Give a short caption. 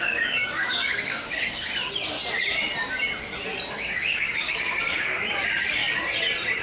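White-rumped shamas singing, several birds at once, their rapid whistled phrases and chirps overlapping into a dense, continuous chorus.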